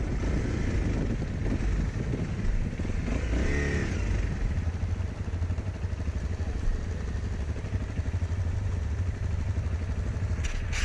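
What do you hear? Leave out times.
Dirt bike engine running as the rider climbs a rough trail, with the bike clattering over the ground.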